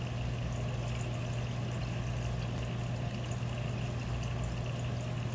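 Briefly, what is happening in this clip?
Reef aquarium's water circulation running steadily: an even rush of moving, trickling water over a constant low pump hum.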